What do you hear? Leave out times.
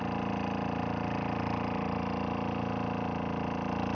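A small wooden fishing boat's engine running steadily under way, a dense drone that holds one pitch throughout.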